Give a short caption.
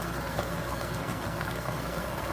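A pot of instant ramen noodles simmering in broth on an electric cooktop: a steady hiss of bubbling with a low, even hum underneath.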